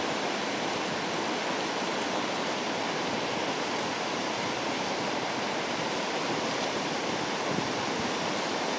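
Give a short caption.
River rapids rushing over boulders: a steady, even rush of white water that does not change.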